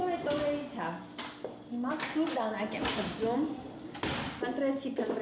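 Talking voices with about three sharp knocks of kitchen items being handled.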